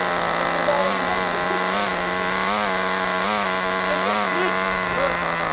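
Small two-stroke nitro RC car engines idling, with short, regular throttle blips about once a second.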